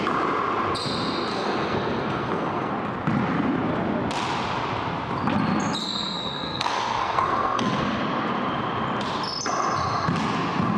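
A small rubber ball smacking repeatedly off the walls and floor of an enclosed hardwood court, each hit ringing with echo, in a fast rally. Sneakers squeak sharply on the hardwood floor several times as the players cut and turn.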